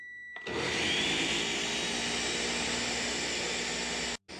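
Ninja countertop blender: a button beep, then about half a second in the motor starts with a rising whine and runs steadily at full speed, blending Dutch baby batter of eggs, flour and milk. It cuts off sharply about four seconds in.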